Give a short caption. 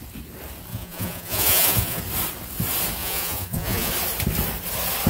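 Soft footsteps and rustling handling noise from a person walking through rooms while holding a phone.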